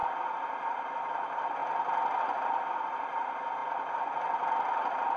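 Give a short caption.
Bachmann Class 37 model locomotive's factory DCC sound decoder playing a Class 37 diesel engine running, through a pair of small 20x20x7 speakers. The sound is steady and thin.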